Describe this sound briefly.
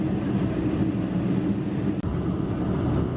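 Steady engine and airflow noise inside the cabin of a Boeing 747-400 in flight.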